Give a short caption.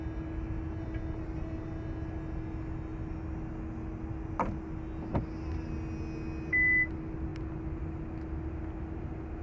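Chevrolet Corvette Stingray convertible's power soft top folding down: electric motors whirring with slowly shifting pitch over a steady hum.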